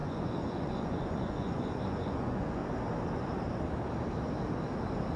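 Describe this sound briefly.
Night insects singing: steady high trilling.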